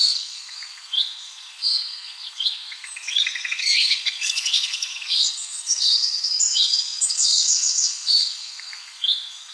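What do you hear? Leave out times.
Small songbirds chirping and singing.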